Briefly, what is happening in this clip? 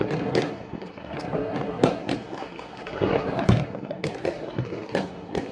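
Aerial fireworks bursting: a run of irregular bangs with crackling in between.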